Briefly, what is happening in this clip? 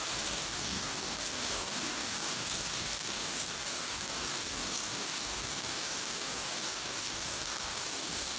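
Heavy rain pouring onto a city street and pavement, a dense steady hiss.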